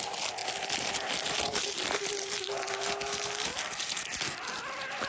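Crinkling plastic toy packaging and clicking handling noise close to the microphone, with a steady held hum from about a second in to nearly four seconds in.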